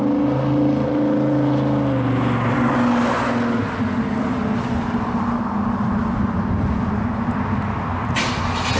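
1966 Chevy II Nova pro street car's engine running as the car drives past, a steady pitched rumble that drops lower about two and a half seconds in and thins into road noise as it moves away. Near the end, a sudden hiss with a steady high tone cuts in.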